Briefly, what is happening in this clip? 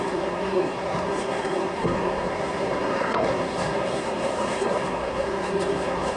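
Paintbrush work on a car's bare sheet-metal quarter panel: faint brushing, with a few light taps and knocks from the brush and jar.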